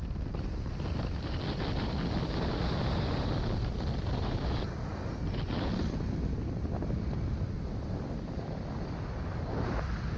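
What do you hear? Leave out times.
Freefall wind rushing over the camera's microphone during a skydive: a loud, steady rush that surges and eases a little from moment to moment.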